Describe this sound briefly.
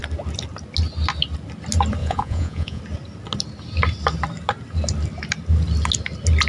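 White catfish feeding on pellets at the pond surface: many small wet pops, slurps and drips as they gulp food from the water.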